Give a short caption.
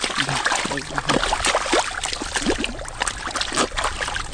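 Wet mud and muddy water squelching and splashing in many short, irregular bursts as hands dig and grope through a waterlogged mud channel.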